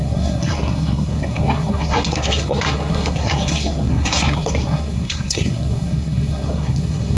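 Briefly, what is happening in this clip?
Water dripping and splashing around a small fishing boat, with many small irregular ticks and clicks, over a steady low hum.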